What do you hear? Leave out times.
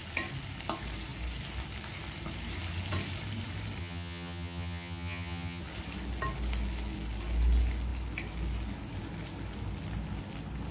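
Sliced onions sizzling as they fry in hot oil in a nonstick wok, with small clicks and scrapes as a wooden spatula stirs them.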